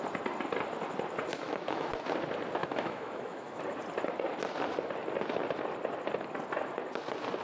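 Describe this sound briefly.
Aerial fireworks display: a continuous crackle of bursting shells with frequent sharp bangs, often several in quick succession.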